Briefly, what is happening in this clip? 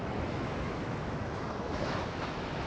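Sea surf surging and splashing around a person wading waist-deep, with wind buffeting the microphone.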